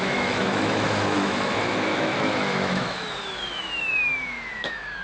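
Sebo Felix Pet ePower upright vacuum cleaner running on carpet. About three seconds in it is switched off, and its motor whine falls steadily in pitch as it spins down. There is a short click near the end.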